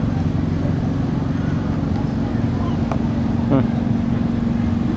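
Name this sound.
engine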